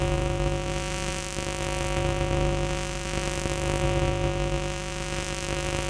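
Steady electrical hum with several pitches under a faint hiss that swells and fades about every two seconds; a brief high beep near the end.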